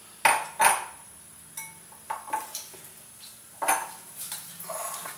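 A dog barking a few short times, over light clinking of a spoon against a glass bowl.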